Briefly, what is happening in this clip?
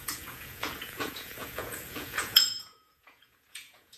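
Metal spoons clinking and scraping against a frying pan and small bowls, with close-up chewing and slurping while eating. Many short clinks throughout.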